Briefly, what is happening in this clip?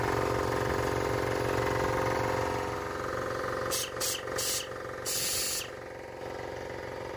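Handheld die grinder with a small grinding stone running at high speed, grinding the edge of a carbon-fiber chassis plate.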